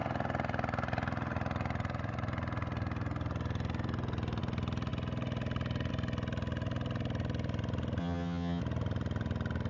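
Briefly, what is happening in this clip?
Vikyno RV125-2 two-wheel hand tractor's single-cylinder diesel engine chugging steadily under load as it drives its cage wheels through flooded paddy mud.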